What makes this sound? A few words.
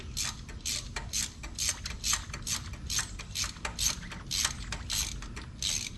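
ratchet wrench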